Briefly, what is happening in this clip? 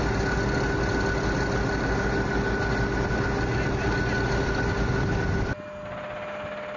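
An armoured vehicle's engine runs loud and steady with a constant whine.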